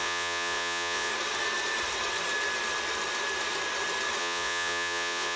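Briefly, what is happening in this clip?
KitchenAid stand mixer running steadily, its wire whisk beating cream-and-ricotta frosting in a stainless steel bowl toward soft peaks. A constant motor hum with a thin high whine held evenly throughout.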